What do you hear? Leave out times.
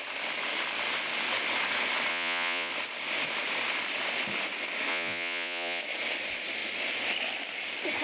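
Many Hexbug Bobble Bots, small vibration-motor toy robots, buzzing and rattling across a hard floor together: a dense, steady chattering clatter.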